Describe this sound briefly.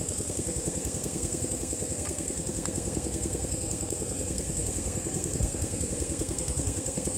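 An engine running steadily at an even, fast chug, over a constant high hiss.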